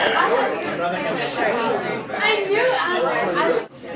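Indistinct background chatter of several voices in a classroom.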